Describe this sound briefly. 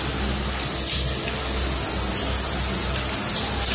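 Shower water running in a steady hiss, with a few faint splashes.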